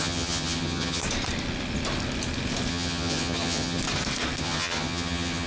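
Wood fire crackling, with scattered sharp pops, the strongest about four and a half seconds in, over a steady background hiss.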